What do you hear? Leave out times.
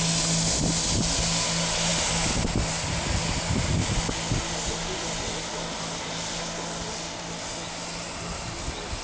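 Radio-controlled model boat running at speed.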